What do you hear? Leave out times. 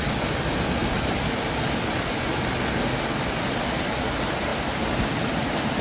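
Floodwater rushing across a street after a cloudburst, a steady unbroken noise.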